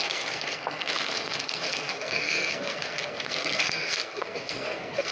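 Plastic courier mailer bag being torn open and crinkled by hand: an irregular crackling with many small sharp clicks.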